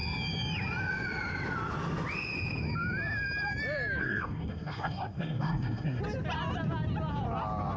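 Roller coaster riders whooping and screaming in long, held high cries that bend in pitch, giving way in the second half to mixed shouting and laughter. A steady low rumble of the moving train runs under the voices.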